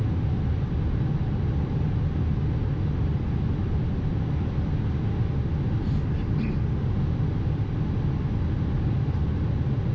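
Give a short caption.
Steady low rumble with a lighter hiss in the cockpit of a parked Airbus A320 before engine start: the air-conditioning and APU running. A few faint clicks come through it.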